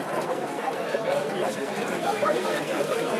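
Crowd chatter: many people talking at once in a room, no single voice standing out.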